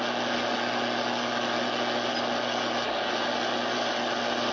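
Sangean ATS-909X2 shortwave receiver's speaker in AM mode giving steady static hiss with a low buzzing hum while the 49-metre band is tuned between stations. The hiss turns duller about four and a half seconds in.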